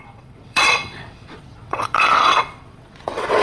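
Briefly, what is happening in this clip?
Kitchen dishes and a spoon being handled.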